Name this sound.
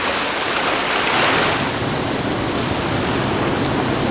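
ship wash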